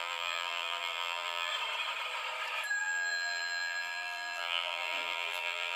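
Novelty train clock's miniature train running on its track with a steady clattering whir, and a steady high tone held for under two seconds about two and a half seconds in.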